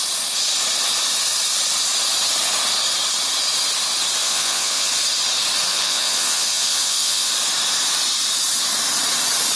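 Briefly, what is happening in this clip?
Eurocopter EC135 helicopter running on the ground with its main rotor turning: a steady turbine whine and hiss.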